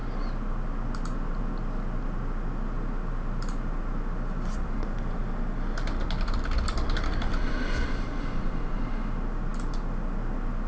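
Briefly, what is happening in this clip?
Computer keyboard typing.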